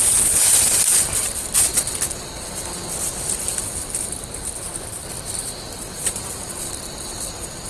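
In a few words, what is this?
rustling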